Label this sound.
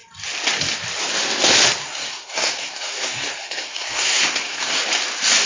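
plastic bag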